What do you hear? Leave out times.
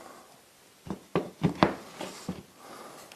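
Wooden leg frame being set down and positioned on a painted wooden table top.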